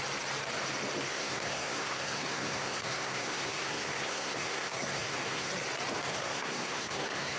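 Steady high outdoor background hiss with faint scattered ticks.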